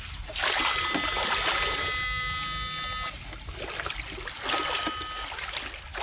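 Legs wading and sloshing through shallow water, with a few splashes. Twice a steady high electric whine from the backpack electrofishing unit switches on and off: for about two and a half seconds from half a second in, and briefly near the end.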